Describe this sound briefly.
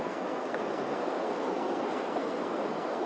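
Steady rush of the Firehole River's fast current, heard close at water level.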